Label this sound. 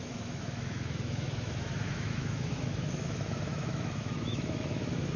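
vehicle engine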